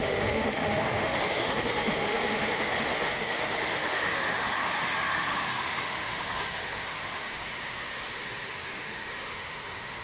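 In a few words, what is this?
wheel clamp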